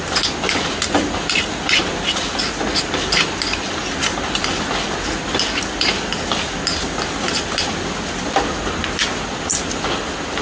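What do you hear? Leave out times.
Tiny metal spatula scraping and clicking against a miniature steel pan as a thick coconut mixture is stirred, with scattered light metallic clinks.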